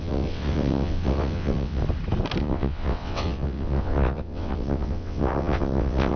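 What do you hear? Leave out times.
Wind buffeting a moving action camera's microphone, with the steady hiss and scrape of a snowboard sliding and carving over groomed snow.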